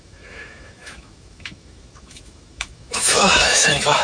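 A man's heavy, effortful exhale from push-up exertion, about three seconds in and lasting nearly a second, with the tail of a similar breath at the very start. Faint light ticks fall in the quiet between.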